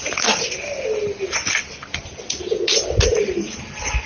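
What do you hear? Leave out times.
Domestic pigeons cooing.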